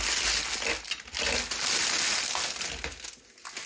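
Thin clear plastic bag crinkling and rustling as hands pull a magazine and its packed-in extras out of it. The crinkling breaks off briefly about a second in and stops about three seconds in.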